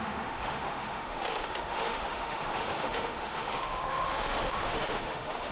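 Tarp-covered wooden quail tractor being pulled on its wheels across dry ground: uneven knocking and rattling from the frame, loudest around four seconds in.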